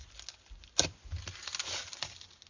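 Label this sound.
slime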